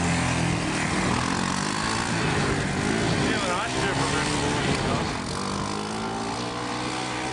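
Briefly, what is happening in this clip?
Engine of a Honda three-wheeler revving hard under load on a steep dirt hill climb, its pitch rising and falling several times as the throttle is worked.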